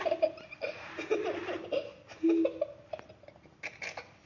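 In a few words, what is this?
laughter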